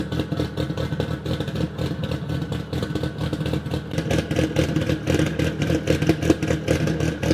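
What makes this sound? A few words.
car engine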